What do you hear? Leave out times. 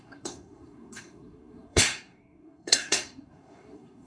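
Metal spoon clinking and knocking against a plate while eating.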